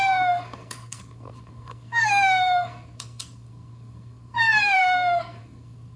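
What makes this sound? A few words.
cat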